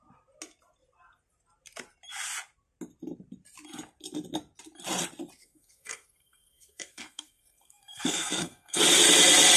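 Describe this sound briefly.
Cordless drill with a glass hole saw boring into the bottom of a glass jar through a plastic guide, run dry without water.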